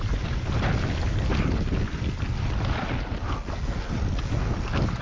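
Wind rushing over the microphone with the rumble and irregular clatter of a downhill mountain bike riding over rough trail.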